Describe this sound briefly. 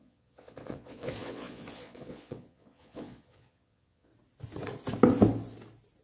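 Hands gripping and turning a cardboard box, a scraping, rustling handling noise in uneven stretches.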